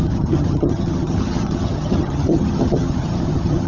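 Marker writing on a whiteboard: several short, separate squeaks and taps of the marker tip on the board.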